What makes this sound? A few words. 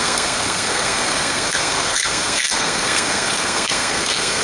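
wooden pieces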